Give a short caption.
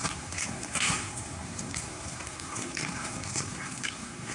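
A Maltese dog chewing a dried pig ear slice: irregular crunches and clicks of its teeth on the chew.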